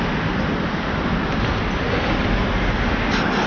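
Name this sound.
traffic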